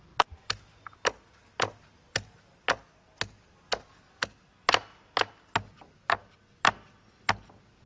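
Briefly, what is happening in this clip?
Metal pestle pounding ginger and garlic in a small stone mortar.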